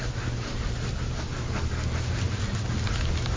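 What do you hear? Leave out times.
A green handheld soft-tissue scraping tool rubbed repeatedly over oiled skin, a faint, scratchy rubbing over a steady low hum.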